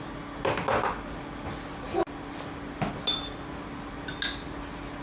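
Glass jars clinking against each other as they are handled, a quick cluster of sharp clinks about a second in. Later comes a metal spoon knocking against a glass jar as it scoops set yogurt, a few single clinks with a brief high ring.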